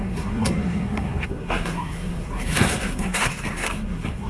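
Supermarket ambience at a freezer case: a steady low hum, with scattered crinkles and rustles of frozen-food packaging being handled, busiest around the middle.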